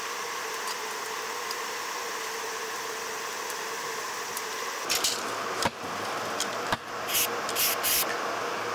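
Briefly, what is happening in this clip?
An engine running steadily.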